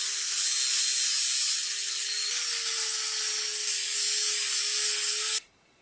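Angle grinder's abrasive disc grinding a steel blade: a loud, steady hiss of grinding over the motor's whine, which steps up slightly in pitch about two and a half seconds in. The sound cuts off suddenly about five and a half seconds in.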